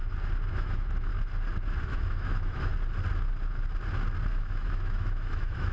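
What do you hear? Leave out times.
Steady rush of wind and tyre noise picked up by a camera mounted on the outside of a moving Audi A3, with a deep rumble of wind buffeting the microphone.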